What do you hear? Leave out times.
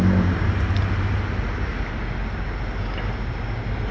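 Steady road traffic noise.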